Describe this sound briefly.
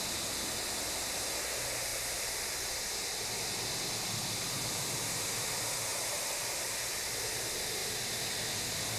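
Steady hiss of water spraying onto a car in an automatic car wash, heard from inside the car's cabin.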